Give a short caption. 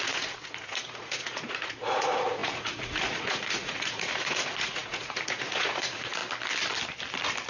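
Takis rolled tortilla chips being crunched and chewed close to the microphone, a dense run of crackly crunches with short pauses.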